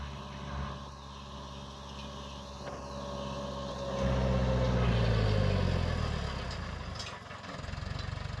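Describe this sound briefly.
Landini tractor's diesel engine running.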